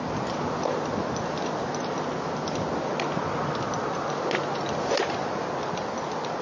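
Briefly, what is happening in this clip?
Scattered sharp clicks of golf clubs striking balls on a driving range, about five of them.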